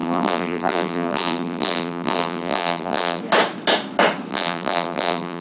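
A run of about fourteen sharp, ringing knocks at roughly two a second, getting slightly faster toward the end, like steady hammering.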